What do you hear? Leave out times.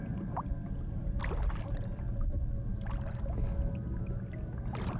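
Kayak paddle strokes.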